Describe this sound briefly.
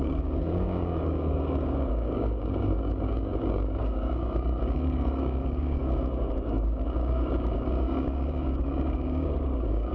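Enduro motorcycle engine running under way, heard from the bike itself, its pitch rising and dipping gently with the throttle over a steady low rumble.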